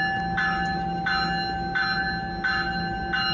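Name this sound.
train bell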